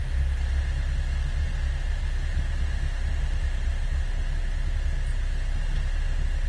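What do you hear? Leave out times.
Cessna 172's piston engine and propeller heard from inside the cabin: a steady, unbroken low drone.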